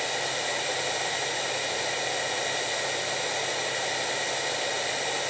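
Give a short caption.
Handheld hair dryer running steadily: an even rush of blown air with a faint high whine from its fan motor.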